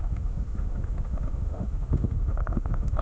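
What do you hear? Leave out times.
Muffled underwater rumble and sloshing against a submerged GoPro housing, with many small knocks and ticks as water and a hand move around the case during a bass release.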